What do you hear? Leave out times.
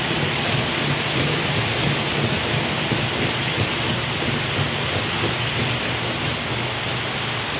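Model trains running through the layout's wooden helix: a steady rattling rush of wheels on track, with a low motor hum underneath.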